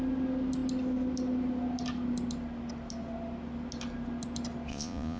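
Scattered light clicks from a computer mouse and keyboard, irregularly spaced, about a dozen, over a steady low hum.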